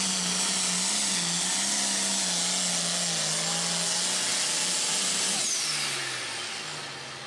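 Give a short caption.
Case MX pulling tractor's turbocharged diesel engine running flat out under the load of the weight-transfer sled.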